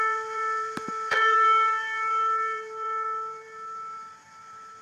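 Double string unison on A4: two piano strings sounding together from an ear-training app. The unison rings and is struck again just after a mouse click about a second in, then dies away with slow beats swelling a little more than once a second. The beating comes from one string being deliberately detuned to what is judged to be about 4.6 cents.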